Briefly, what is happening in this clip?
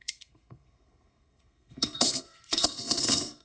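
Loose coins dropped by hand into a small glass jar, clinking against the glass and each other. A few light clicks come first.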